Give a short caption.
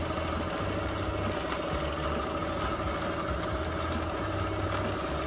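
Bernina Q24 longarm quilting machine stitching continuously through a quilt during free-motion quilting, its motor and needle running with a steady hum.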